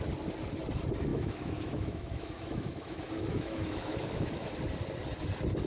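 Gusty wind buffeting the microphone with a low, uneven rumble, over the steady hum of a large multirotor drone's propellers as it hovers against the strong wind.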